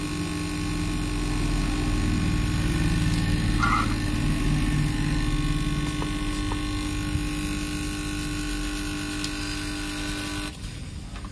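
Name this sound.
machine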